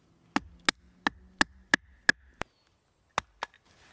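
Sharp chopping knocks of a blade or baton striking into a wooden stick. There are about three strokes a second, seven in a row, then a short pause and two more.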